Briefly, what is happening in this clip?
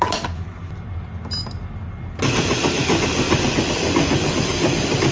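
Kitchen handling sounds: scattered clicks and rustles of plastic wrap and rice.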